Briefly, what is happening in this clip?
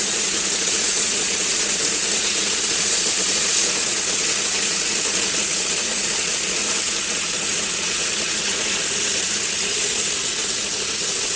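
Steam hissing steadily from NSW Government Railways 4-6-0 steam locomotive 3265 standing at the platform, with steam venting from its boiler and around the cylinders.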